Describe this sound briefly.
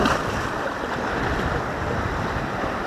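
Small sea waves washing and splashing against shore rocks, with wind on the microphone.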